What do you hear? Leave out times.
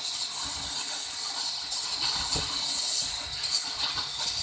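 Pressure washer's high-pressure water jet hissing steadily as it blasts into a brick.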